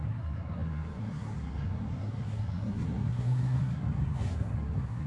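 Steady low rumble of a running motor vehicle engine.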